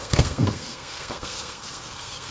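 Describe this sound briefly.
Tap water pouring steadily into a stainless-steel bowl of leafy greens in a steel sink while hands swish and rinse the leaves. A few sharp knocks and splashes break in.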